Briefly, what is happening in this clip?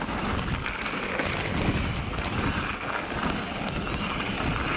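A mountain bike being ridden over a snowy forest trail: tyres hissing and crunching on the packed snow, wind buffeting the camera microphone, and scattered small clicks and rattles from the bike.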